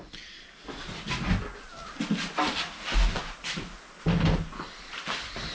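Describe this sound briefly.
A wooden subwoofer port piece being handled and turned over.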